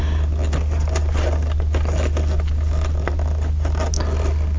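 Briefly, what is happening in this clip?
Small screwdriver turning a screw into the plastic frame of a 1:6 scale model kit, with many faint irregular clicks and scrapes of plastic and metal parts being handled, over a steady low hum. The screw is not tightening because the parts are not quite lined up at the other end.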